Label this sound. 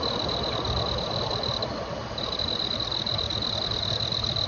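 insect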